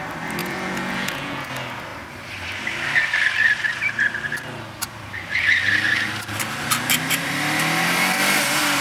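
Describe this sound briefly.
Subaru Impreza STi's turbocharged flat-four engine revving up and falling off repeatedly as the car is driven hard through tight corners, with the tyres squealing in several bursts.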